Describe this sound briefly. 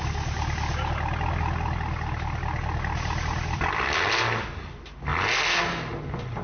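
Supercharged 6.2-litre LT4 V8 of a 2022 Chevrolet Camaro ZL1, running through an AWE 3-inch cat-back exhaust with an X-pipe and the muffler removed.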